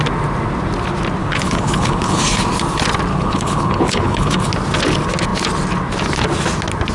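Paper being handled and unfolded: a quiet, irregular string of small crackles and rustles, the sharpest about four seconds in, over a faint steady room hum.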